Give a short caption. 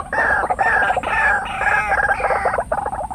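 White-breasted waterhen calling.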